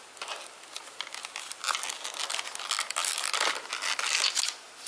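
Packaging being crinkled and torn open by hand, a run of irregular quick rustles, as a set of grips is unwrapped.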